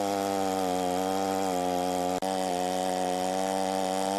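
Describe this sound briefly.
Large Stihl two-stroke chainsaw ripping lengthwise through an oak log.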